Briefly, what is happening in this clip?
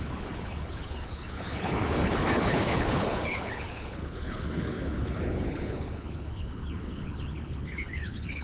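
Nature ambience.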